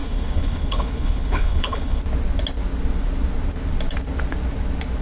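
Computer mouse buttons clicking several times, singly and in quick pairs, over a faint low hum.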